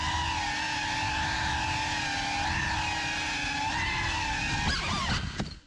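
FPV drone's motors and propellers whining, with the pitch wavering up and down as the throttle changes. About five seconds in the whine falls away quickly to near silence.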